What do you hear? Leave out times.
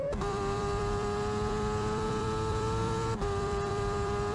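High-revving racing engines revving and accelerating, their pitch rising and falling repeatedly.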